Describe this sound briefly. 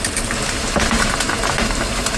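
Dumplings boiling hard in a mess tin on a cassette gas stove.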